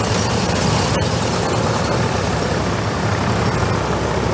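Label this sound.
motorcade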